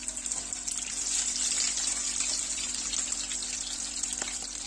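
Hamburger patties frying in shallow oil in a pan: a steady sizzling hiss with spitting crackles, getting a little louder about a second in.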